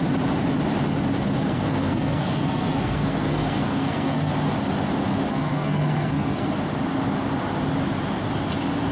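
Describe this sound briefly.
Steady low mechanical hum with a few low tones that shift slightly in pitch, like engine or traffic noise in the background.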